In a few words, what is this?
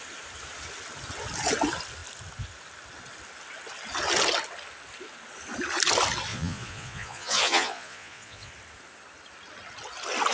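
sea waves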